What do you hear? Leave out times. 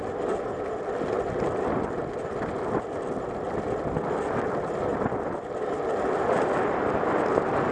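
Steady rushing noise of riding a bicycle along a town road.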